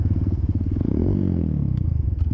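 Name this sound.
dirt bike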